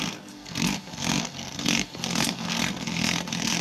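A Beyblade top (Samurai Saramanda) spinning in a clear plastic stadium, its tip grinding and whirring on the plastic floor with an uneven pulsing rattle. It is spinning weakly.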